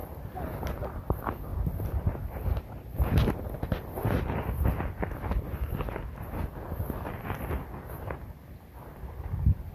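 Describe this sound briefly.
A plastic toy bat hitting a light toy ball.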